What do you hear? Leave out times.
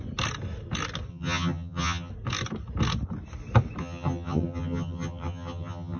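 Hand ratcheting tool clicking as screws are driven into the boat's cable bracket.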